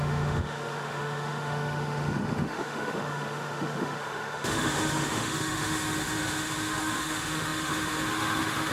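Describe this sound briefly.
Gas engine of a two-stage snowblower running steadily under load as it clears and throws snow.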